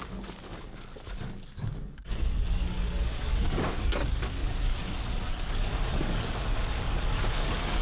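After a sudden cut about two seconds in, a steady loud rumbling noise as an SUV drives across a stubble field towing a twin-axle trailer.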